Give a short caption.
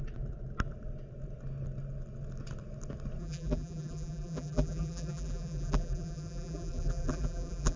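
Underwater ambience heard through a camera: a steady low rumble with many scattered sharp clicks and crackles.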